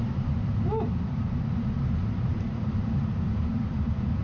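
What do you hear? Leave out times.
Fog machine running and pumping out fog: a steady low rumble with no pauses.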